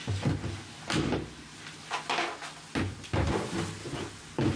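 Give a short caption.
Plastic cat litter box being cleaned out: a run of plastic knocks and scraping.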